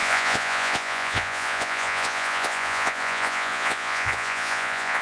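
Audience applauding, a steady round of clapping that holds at an even level.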